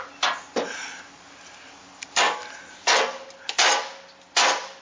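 Split hardwood firewood being unloaded by hand from a steel truck bed: a series of sharp wooden knocks as pieces are pulled out and tossed onto the pile, some ringing briefly off the metal. Three knocks come in the first second, then after a lull four more come about one every 0.7 s.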